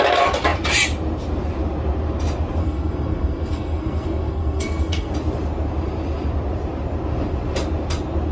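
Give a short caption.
Scattered light metallic clicks and taps as small metal hardware and a hand tool are handled during blind bracket mounting.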